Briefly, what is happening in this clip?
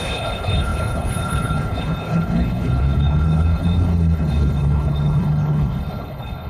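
Two diesel-electric locomotives running light on the rails, the engines rumbling with wheel and rail noise under a steady high squeal.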